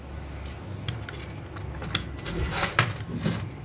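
Light clicks and taps of hard plastic and metal tools being handled on a workbench, then a louder clatter about three seconds in as the plastic toy car is turned round and set down on the cutting mat.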